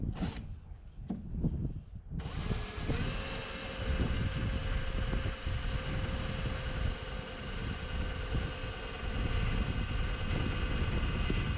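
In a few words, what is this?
cordless drill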